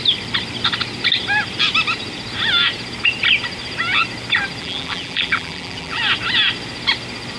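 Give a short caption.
Birds calling in a busy chorus of short, quick chirps and trills.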